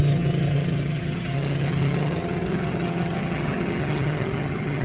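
An engine idling close by, steady, a little louder in the first second.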